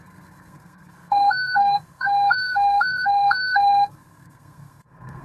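Fire dispatch radio alert tone: a high and a low beep alternating quickly, about two high-low cycles a second, in a short burst and then a longer one, over a faint low radio hiss.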